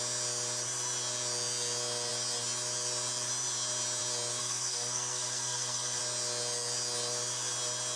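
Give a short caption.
Small variable-speed bench polisher's electric motor running steadily with a high whine.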